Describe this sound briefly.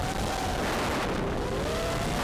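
FPV quadcopter's brushless motors and propellers, heard through the onboard camera with heavy wind noise: a loud whine whose pitch keeps rising and falling with the throttle.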